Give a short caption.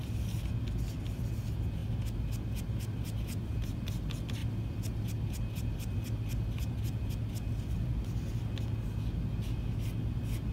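Foam sponge brush dabbing and rubbing acrylic paint onto a foam collagraph stamp: soft, rapid little taps and scrapes, over a low steady hum.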